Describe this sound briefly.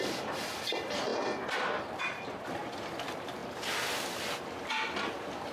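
Busy wok station: a steel ladle knocks and scrapes in a wok over a gas wok burner, in a run of quick clanks.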